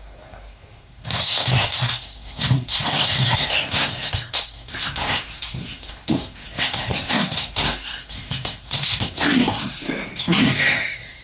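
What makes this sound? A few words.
dog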